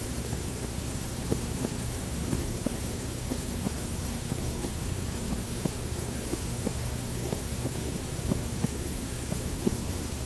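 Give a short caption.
Steady electrical hum with a stack of buzzing overtones over hiss, with faint ticks at a regular pace: the noise floor of an old videotape's soundtrack.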